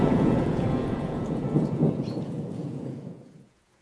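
Rolling thunder with rain, fading out steadily and gone about three and a half seconds in.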